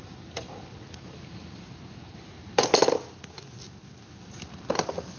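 Metal tools and parts clinking and clattering as they are handled, in two short clusters about two and a half and four and a half seconds in, over a steady low hum.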